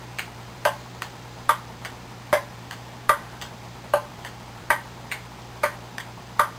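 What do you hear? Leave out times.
Ping pong rally.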